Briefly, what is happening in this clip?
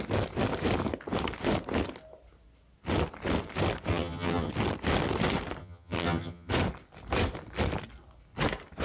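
Shredded cheese being sprinkled by hand over eggplant slices in a glass baking dish: a quick series of short rustling bursts.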